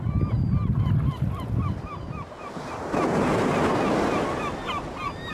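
Sea water washing against a rocky shore, with one louder surge of surf about two and a half seconds in that lasts a couple of seconds. A bird calls throughout in quick repeated short notes, about three or four a second.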